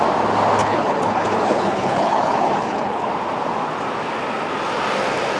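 Steady road traffic noise, a continuous rush with a low engine hum that fades out about halfway through.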